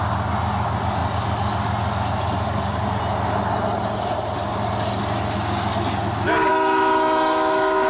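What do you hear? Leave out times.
CSX diesel freight locomotives passing close by with a steady low engine rumble.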